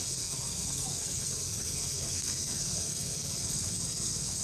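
Steady high-pitched chorus of insects, with a low rumble underneath and one faint click about halfway through.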